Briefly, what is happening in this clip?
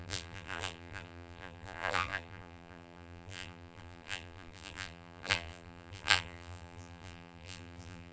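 Garden gate's metal bolt and latch clicking and knocking as the gate is worked open.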